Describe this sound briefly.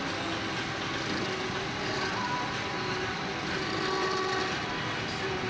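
Metal lathe running and turning the copper commutator of a 3 kW DC series motor armature, with the cutting tool at the copper to skim off the burnt surface. The machine noise is steady.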